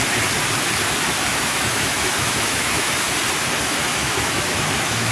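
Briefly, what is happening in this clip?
Park fountain's water jets splashing into a stone pool.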